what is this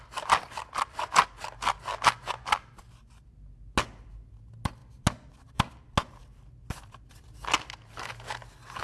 Sound effects > Objects / House appliances
large matchbox sound collection
Many sounds produced by a large matchbox through shaking, rattling etc. Recorded with Zoom H2.
matchbox, matchsticks